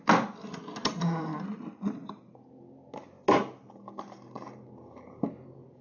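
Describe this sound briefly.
Clatter of stationery being handled on a desk, a metal stapler and a box of staples: a string of sharp clicks and knocks.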